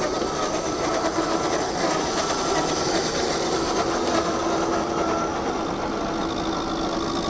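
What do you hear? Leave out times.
Electric motors and geared drivetrains of 1/10-scale RC Defender 90 crawlers whining as they drive over concrete pavers.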